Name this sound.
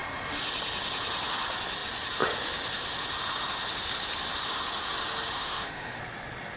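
insects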